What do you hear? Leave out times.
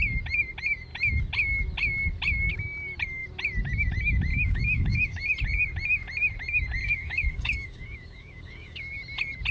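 Common redshank calling.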